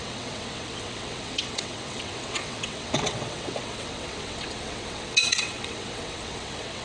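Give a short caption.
A spoon clicking and clinking against a bowl of rice in water as it is scooped, in scattered light taps. The loudest clink.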